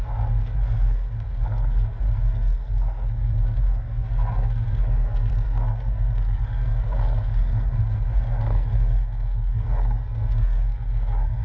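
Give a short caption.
Porsche 997's rear-mounted flat-six engine and tyre noise heard from inside the cabin while driving on a wet road: a steady low rumble.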